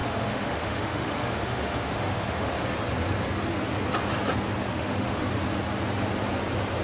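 Snack vending machine dispensing under a steady rushing noise: a short high beep at the very start, a low hum through the second half, and a brief clatter about four seconds in, as the first item is vended.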